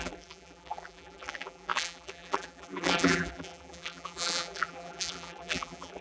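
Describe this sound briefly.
Close-up mukbang eating sounds: chewing, biting and crunching on seafood-boil shrimp, crab and corn on the cob. Scattered sharp clicks and smacks come throughout.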